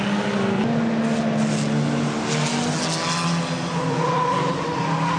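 Several banger-racing saloon cars' engines running on the track at once, with tyres skidding about one and a half to two and a half seconds in.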